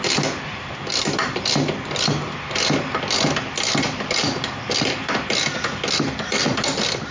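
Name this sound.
ratchet wrench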